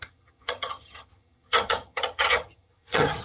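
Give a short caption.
Small clicks and taps of metal needle-nose pliers and a hybrid resistor-array chip being set onto its standoffs on a circuit board.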